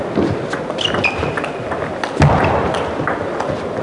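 Table tennis rally: the celluloid ball clicking sharply off paddles and table at irregular intervals, with one much louder heavy thump about two and a half seconds in.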